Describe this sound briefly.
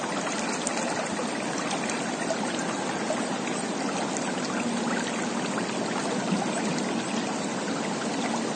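Small river current flowing and splashing lightly around a half-submerged snag: a steady, soft rush of water.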